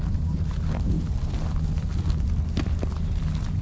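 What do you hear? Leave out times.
A herd of Nigerian Dwarf goats on the move.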